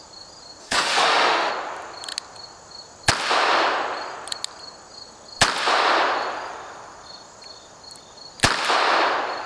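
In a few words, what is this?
revolver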